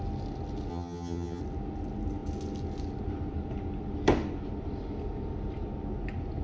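Someone eating fish and chips with crunchy batter: faint chewing and crackling, with one sharp click about four seconds in and a smaller one near the end, over a steady background hum.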